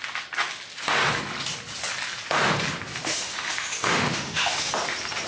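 Hammer blows breaking a cement-rendered masonry wall from the top, with chunks cracking off and rubble clattering down. The crashing starts about a second in and carries on in quick succession.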